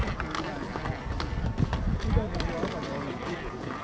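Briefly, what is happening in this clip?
Voices of several people talking, children among them, with footsteps on the suspension bridge's deck.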